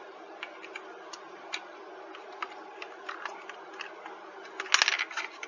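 Light scattered clicks and taps of a small screwdriver and fingers handling the plastic back case of a Retekess V115 shortwave radio, with a louder, quick rattling clatter about five seconds in, over a faint steady hum.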